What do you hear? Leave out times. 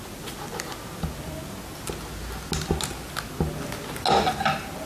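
Pink paper flower petals rustling and crinkling in short, irregular bursts as they are handled and pressed together.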